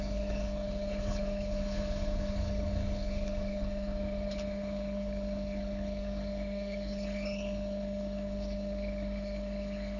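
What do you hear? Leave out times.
Hot-air rework gun's blower running with a steady hum as it heats the metal shield cover on a phone's circuit board to melt its solder for removal.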